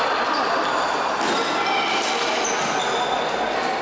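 Indoor futsal game: ball kicks and short sneaker squeaks on the court over a steady hubbub of players' and spectators' voices, echoing in a large hall.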